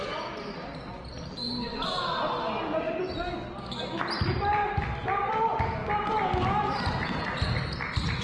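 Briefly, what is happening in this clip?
A basketball bounces with low thuds on a gymnasium's hardwood floor.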